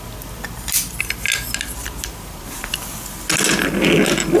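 Toy train vehicles (a truck and its flatbed wagon) being handled and set down on a wooden floor: a few sharp clicks and knocks, then a busier clatter and rustle starting a little past halfway.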